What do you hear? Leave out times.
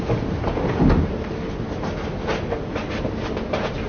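Irregular light clicks and taps.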